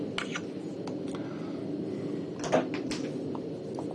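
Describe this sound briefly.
Scattered light clicks and taps of a Ruger GP100 revolver and its rubber grip being handled as the grip is worked back onto the frame, over a steady low hum.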